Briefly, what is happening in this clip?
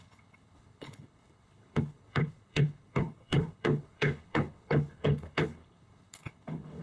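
A hand-turned stone quern grinding rice.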